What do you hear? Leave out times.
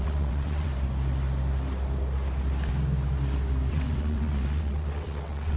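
Small motorboat's engine running steadily under way, a low even hum, with wind buffeting the microphone.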